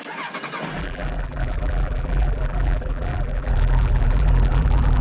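Suzuki Bandit 1200's inline-four motorcycle engine starting: a brief crank about a quarter-second in, then the engine catches just under a second in and runs. It gets louder about two-thirds of the way through and holds steady.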